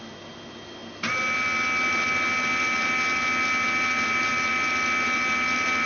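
Small DC electric motor on a 6 V battery, switched on about half a second in and then running at steady speed with a high, even whine over a hiss. The sound cuts off abruptly near the end.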